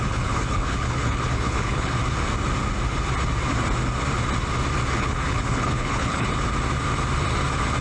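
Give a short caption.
WACO YMF-5 biplane's Jacobs seven-cylinder radial engine and propeller running steadily in level flight, heard from the open cockpit with wind rushing past the microphone.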